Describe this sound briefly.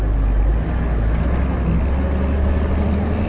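Bus engine running with a low, steady rumble, heard from on board.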